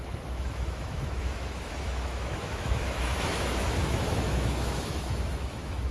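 Small waves washing against a rocky shore, an even hiss of water that swells to a peak about three to four seconds in, over a steady low rumble.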